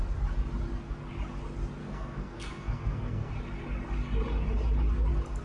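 Steady low hum with a rumbling background that swells and fades, and a single short click a little before the middle.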